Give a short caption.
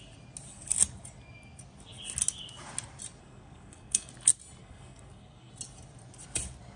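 Cleaver blade slicing and scraping through moray eel flesh on a plastic cutting board, with several sharp taps of the blade against the board and short scraping sounds in between. A steady low hum runs underneath.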